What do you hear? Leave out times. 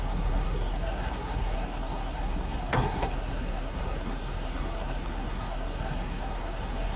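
A 1995 Mercedes-Benz E320 Cabriolet's electro-hydraulic power soft top closing.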